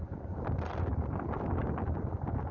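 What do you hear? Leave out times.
Wind buffeting the microphone on a moving ferry's open deck, over the steady low hum of the ship's engines.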